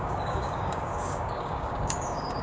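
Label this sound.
songbird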